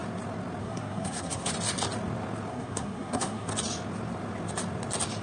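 Kitchen knife slicing a cabbage into thin shreds on a cutting board. It makes an irregular run of crisp cuts and taps, about three a second, often in quick clusters.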